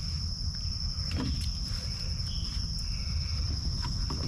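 Insects droning steadily on one high tone over a low rumble, with a few light knocks and clicks, the clearest a little over a second in.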